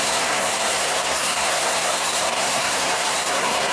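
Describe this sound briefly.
Single-cylinder Briggs & Stratton riding-mower engine running steadily.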